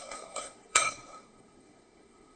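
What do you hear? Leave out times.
A ladle scooping mashed toor dal and clinking against the cooking vessels as the dal is spooned into a pressure cooker.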